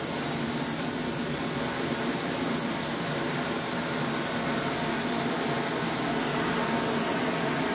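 BRS-3000T titanium canister stove burning at full flame with a steady, loud hiss.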